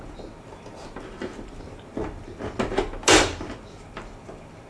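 Small plastic spring clamp being worked onto the seam of a plastic model hull: light clicks and plastic knocks, with one sharp snap a little over three seconds in as the clamp closes.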